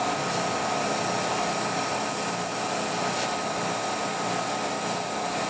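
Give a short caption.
Milling machine running a 3/16-inch end mill on a slotting pass into a steel Sako rifle bolt, cutting the extractor slot 30 thousandths deeper: a steady machine whine with one constant tone.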